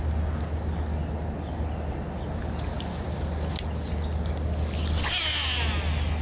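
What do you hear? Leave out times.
Pond-bank ambience during a lure retrieve.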